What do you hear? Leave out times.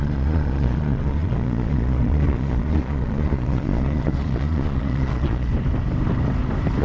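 A dinghy's outboard motor running steadily under way.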